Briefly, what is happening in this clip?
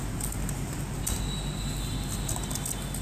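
Computer keyboard keystrokes.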